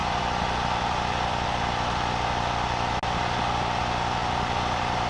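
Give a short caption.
A steady, unchanging hum with hiss, several fixed tones held throughout.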